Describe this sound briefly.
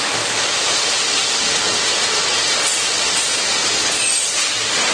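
Automatic bagging and palletising line running, with powered roller conveyors carrying a loaded pallet of bags. A steady mechanical clatter and hiss, broken by scattered clicks and brief high squeaks.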